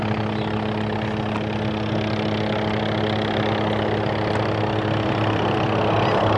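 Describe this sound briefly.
Light helicopter of the Hughes/MD 500 type flying low overhead, its rotor giving a steady low drone.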